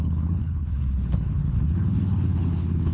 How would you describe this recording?
a lap of olivers mount ... on a yamaha xvs 950 evening star ... go pro mounted on helmet ... re-recorded from mp4 track ...